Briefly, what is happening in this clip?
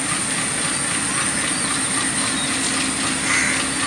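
Diesel locomotive engine running with a steady low hum as the train rolls slowly along the track, with faint rail noise.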